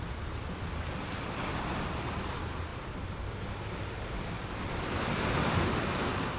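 Sea waves washing in, the surge swelling about one and a half seconds in and again more loudly near the end.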